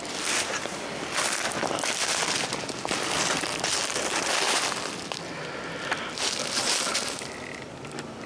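Footsteps crunching through dry leaf litter, an uneven series of steps that dies away about seven and a half seconds in, leaving only a faint steady hum.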